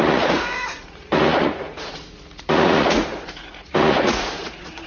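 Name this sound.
pistol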